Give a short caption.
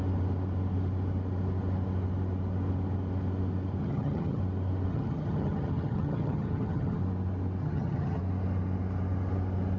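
Cabin noise of a Cessna 208B Grand Caravan in flight: its single Pratt & Whitney PT6A turboprop engine and propeller make a steady, loud drone with a strong low hum.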